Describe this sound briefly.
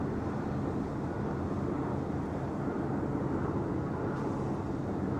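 Steady low engine drone.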